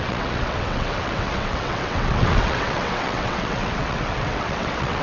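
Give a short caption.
Steady rushing of a mountain stream.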